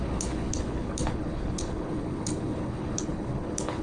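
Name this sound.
computer mouse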